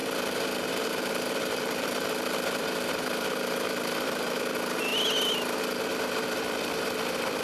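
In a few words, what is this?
dirt bike engine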